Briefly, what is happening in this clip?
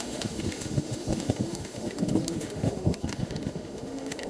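Light clicks and clinks of a metal license plate and its small bolts being handled and fitted to a motorcycle fender eliminator, over faint indistinct talking.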